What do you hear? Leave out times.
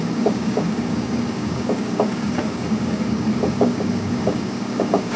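Dry-erase marker writing on a whiteboard: irregular light ticks and taps of the pen strokes over a steady low room hum.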